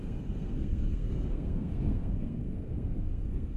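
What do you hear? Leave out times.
Wind buffeting an action camera's microphone in paraglider flight.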